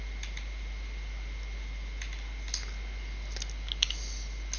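A few light, scattered clicks of a computer mouse and keyboard, over a steady low hum and a faint steady high whine.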